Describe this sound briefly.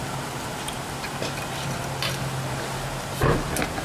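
Scattered light clicks and taps of small metal and plastic parts being handled as a carburetor's throttle linkage rod and spring are fitted to a Honda GCV160 engine, about half a dozen at uneven intervals, over a faint steady low hum.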